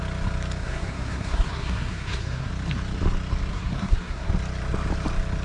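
Petrol-engine water pump running steadily, pumping water out of a pond to drain it.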